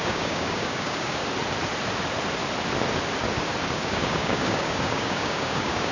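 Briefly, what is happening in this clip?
Steady hiss of rain falling on a wet street.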